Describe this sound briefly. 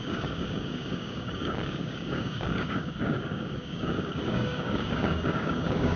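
Single-cylinder four-stroke dual-sport motorcycle engine running at low speed while the bike crawls over rough rock. Wind buffets the microphone, and there are short knocks from the bumpy ground.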